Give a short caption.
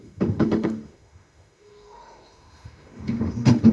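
Steel tailgate of a tractor trolley being unlatched and swung down.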